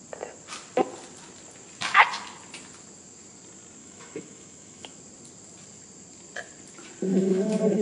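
A phone speaker playing the Necrophonic spirit-box app: short scattered voice-like fragments, the loudest a brief rising cry about two seconds in, over a steady thin high whine.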